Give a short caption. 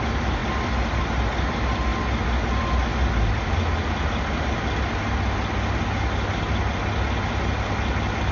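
Heavy construction machinery engine running steadily.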